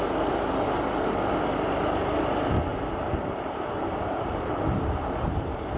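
Twin rear-engined business jet on final approach, its jet engines giving a steady noise with an uneven low rumble underneath.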